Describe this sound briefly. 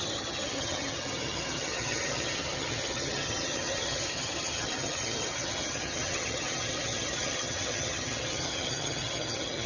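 Compressed air hissing steadily and loudly from a passenger coach's alarm chain pulling (ACP) emergency valve. The chain has been pulled, so the train's brake pipe is venting to the open air until the valve is reset.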